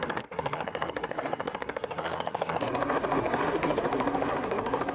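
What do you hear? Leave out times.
Helicopter hovering close by: the rotor blades beat rapidly and evenly over a steady engine and turbine drone.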